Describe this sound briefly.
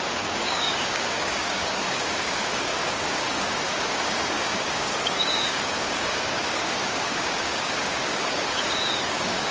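Shallow river water rushing steadily over stones.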